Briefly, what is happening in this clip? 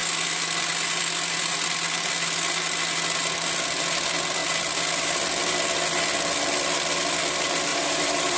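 Parkside direct-drive pillar drill motor running an end mill at about 1200 RPM through a milling pass on a metal bar, with an electric drill turning the table feed; a steady, even machining whine and cutting noise.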